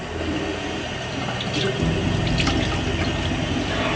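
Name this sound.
water tap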